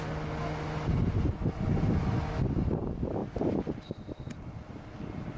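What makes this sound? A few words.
fire truck engine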